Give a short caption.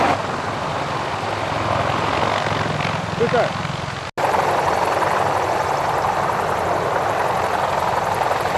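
Heavy-lift CH-53 helicopter running on the ground, its rotor and turbine noise dense and steady, changing abruptly in level and tone several times.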